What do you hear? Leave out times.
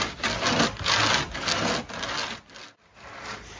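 Sago palm pith being grated by hand on a board of nails.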